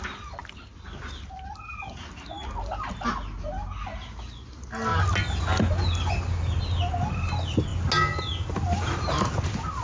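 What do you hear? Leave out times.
Domestic chickens clucking.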